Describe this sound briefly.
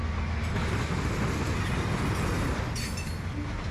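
CSX freight train passing.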